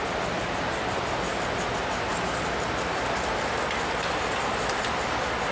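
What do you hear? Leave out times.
Standard gauge tinplate model trains running on three-rail track: a steady rolling rumble.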